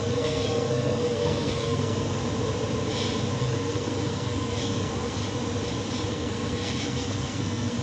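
Interior of a Waratah Series 2 electric train running: steady rumble of the running gear under a motor whine that slowly falls in pitch as the train slows. Short, higher-pitched noises come every second or two.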